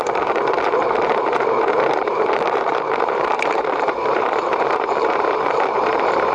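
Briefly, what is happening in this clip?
Steady rushing wind and road noise from a bicycle riding at race speed, with a few faint ticks.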